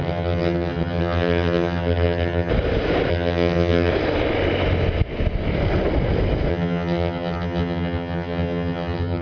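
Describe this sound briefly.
Steady rush of wind on the microphone at speed, over the rumble of a drift trike rolling fast down an asphalt road.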